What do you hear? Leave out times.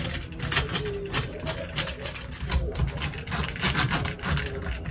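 Hands handling plastic PC case fans on a radiator mounting plate set on plastic sheeting: irregular small clicks and knocks of fan frames, with crinkling plastic.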